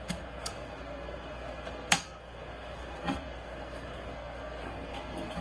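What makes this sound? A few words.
garden seeder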